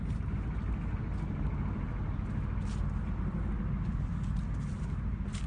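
Dry corn stalks and leaves rustling and crackling, with footsteps, as someone walks through them, over a steady low rumble.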